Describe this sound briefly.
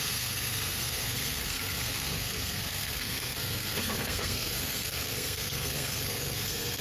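Chikuwa and chopped vegetables frying in oil in a frying pan: a steady sizzle, with a few sharp clicks of the utensil against the pan as the food is turned.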